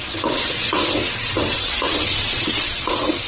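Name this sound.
frying pan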